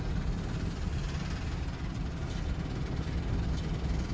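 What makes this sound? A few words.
dump truck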